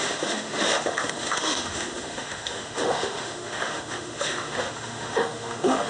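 Soaked paper and torn cardboard being dropped into a metal paper-log press mould and pushed down by hand: irregular soft crackling and rustling, with one sharper knock about five and a half seconds in.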